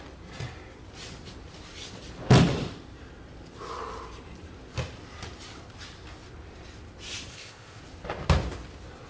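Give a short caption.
A person being thrown and landing in breakfalls on a padded aikido mat.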